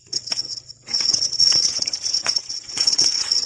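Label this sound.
insects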